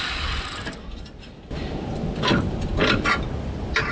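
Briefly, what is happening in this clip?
Corded angle grinder with a cutoff wheel cutting through rusty steel plate.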